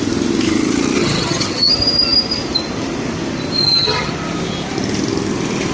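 Busy street traffic ambience: a motor vehicle swells past close by, loudest just under a second in, followed by a few sharp clicks and two short high squeaks.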